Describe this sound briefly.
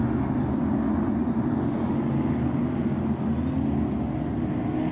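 A pack of F1 stock cars racing round a short oval, their engines running hard together, a continuous loud engine noise whose pitch keeps rising and falling as the cars lap.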